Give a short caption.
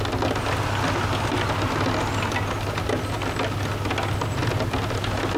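Steady rain falling, with scattered drips and drops ticking on hard surfaces, over a steady low hum.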